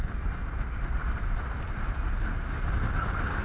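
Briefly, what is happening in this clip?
Wind blowing across the microphone over the steady road and engine noise of a vehicle on the move.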